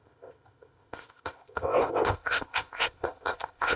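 Pink slime being squeezed and worked by hand in a plastic bowl: a dense run of wet squelches and sharp little pops and crackles that starts about a second in, after a moment of near silence.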